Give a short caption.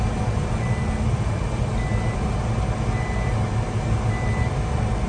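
Cab noise of a 1989 Suzuki Carry supercharged 550cc kei truck cruising at highway speed: a steady engine and road drone. Over it.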